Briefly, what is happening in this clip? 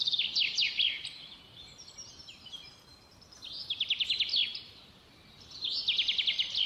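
Canary singing.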